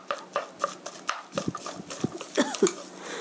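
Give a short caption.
Wooden spoon and chopsticks stirring a ground meat and onion filling in a stainless steel mixing bowl: irregular clicks and taps against the bowl.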